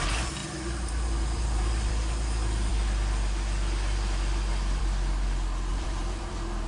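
Chevrolet Omega 4.1's 4.1-litre straight-six engine catching on a cold start after about twenty days parked, settling within the first second into a steady idle. The start is light and easy.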